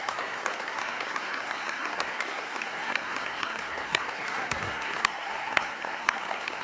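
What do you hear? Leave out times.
A large audience applauding steadily: a dense, even patter of many hands clapping.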